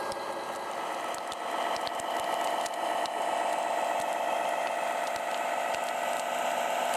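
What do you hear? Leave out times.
Small electric motors and water pumps of radio-controlled model fire trucks whirring with a rapid, steady buzz while they spray.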